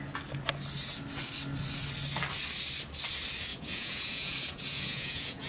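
Airbrush spraying black acrylic paint, a loud hiss that starts about half a second in and comes in repeated passes broken by brief pauses.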